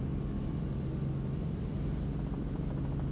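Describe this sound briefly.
Helicopter in flight: a loud, steady drone of engine and rotor noise with a strong low hum that holds one pitch.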